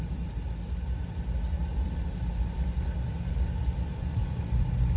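An engine running steadily at a low, even pitch.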